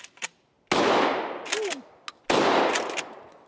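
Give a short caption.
Pump-action shotgun: a few sharp metallic clacks as the slide is racked to clear a stovepipe jam.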